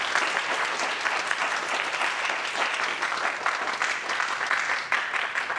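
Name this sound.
applause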